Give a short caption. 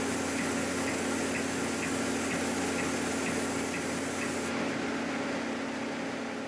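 Water spray running inside an industrial aqueous parts washer.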